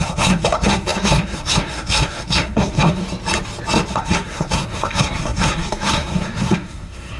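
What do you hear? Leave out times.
Spokeshave shaving a wooden decoy blank in rapid, repeated short strokes, each a dry scrape of the blade across the grain.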